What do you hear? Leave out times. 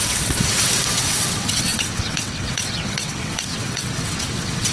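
Knife blade chopping into hard, dry ground.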